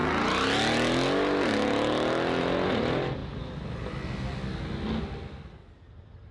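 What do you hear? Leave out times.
Twin-turbo V8 of a tuned Mercedes-Benz CLS63 AMG, fitted with a catless downpipe and valved aftermarket exhaust, accelerating hard away.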